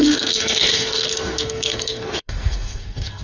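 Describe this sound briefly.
Rapid light clicking and jingling from a black puppy moving about a hard floor with a small object in its mouth, over a steady hum.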